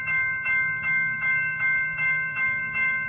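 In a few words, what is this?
crossing bell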